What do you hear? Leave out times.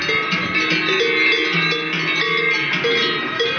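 Many cowbells worn by a herd of grazing cattle, ringing and clanking irregularly, with several bell pitches overlapping.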